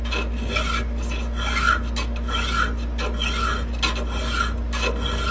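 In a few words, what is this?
file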